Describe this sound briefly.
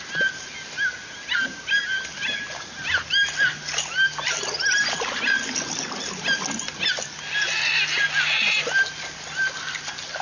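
Wild animal chorus over the lake at dusk.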